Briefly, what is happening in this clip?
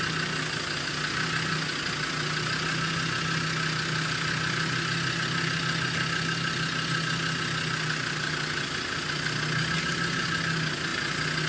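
Land Rover Defender 110's engine running steadily at low revs as the vehicle crawls slowly over rough ground, with a few sharp knocks now and then.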